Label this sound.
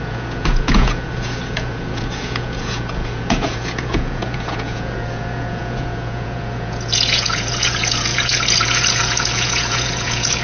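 liquid pouring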